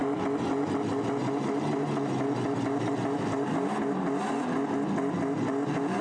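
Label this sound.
truck engine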